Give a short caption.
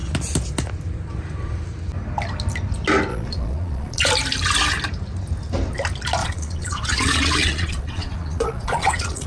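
Water splashing and dripping in short, irregular spells, with scattered light clicks and knocks.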